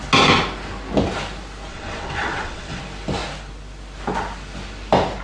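Wooden spatula knocking and scraping against a wok as chopped leek is stirred in: irregular knocks about once a second, the loudest just after the start.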